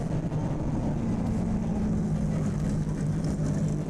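De Tomaso Pantera's V8 engine running at low speed as the car pulls slowly past and away, a steady low exhaust note.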